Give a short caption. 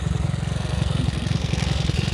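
Dirt bike engine revving with its pitch rising and falling as it climbs a loose gravel hill.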